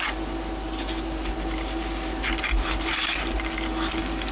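A silicone spatula scraping thick deodorant paste into a foil-wrapped cardboard roll: a few short, faint scrapes and rustles, the loudest cluster a little past halfway, with a couple of soft low thuds.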